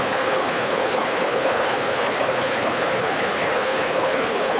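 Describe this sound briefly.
Steady rush of water spraying from the nozzle arches of an automated touchless truck wash onto a truck, with a faint steady whine of machinery underneath.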